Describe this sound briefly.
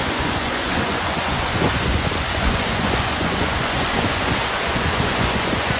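Seven Falls waterfall, water pouring steadily down a steep rock face.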